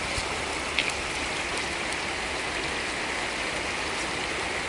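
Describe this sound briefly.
Mountain stream rushing steadily over rocks.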